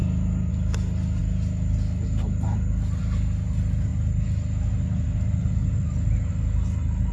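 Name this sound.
machine hum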